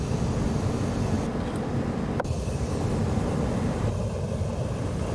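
Silicon carbide all-fuel burner firing at high output, about 720 kilowatts on a rich burn with high air input: a steady rushing noise of forced air and flame. One brief click about two seconds in.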